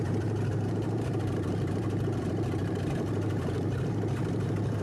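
Freshly rebuilt Ford 302 small-block V8 on an engine stand, running steadily at an even speed during first start-up and carburettor tuning.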